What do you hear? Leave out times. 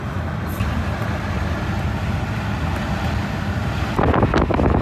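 Steady low road and engine rumble of a moving car, heard from inside the cabin.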